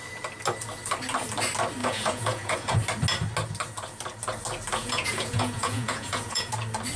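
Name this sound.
spoon and bowl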